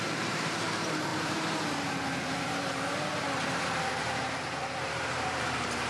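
Converted school bus's engine running under load as the bus drives over a rough dirt track, its pitch wavering and sinking slightly.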